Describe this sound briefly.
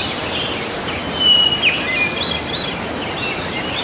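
Woodland birdsong.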